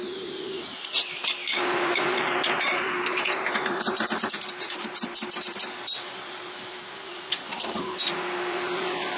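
A socket ratchet clicking in short runs as the brake caliper's mounting bolts are backed out, the clicks thickest about halfway through. Under it runs a faint steady hum.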